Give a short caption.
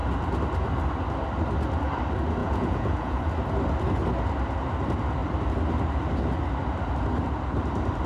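Electric commuter train running through a tunnel, heard from inside the front car: a steady rumble of wheels on rail, with a faint steady whine above it.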